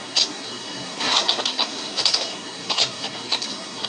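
Computer keyboard being typed on: short irregular runs of key clicks with brief pauses between them.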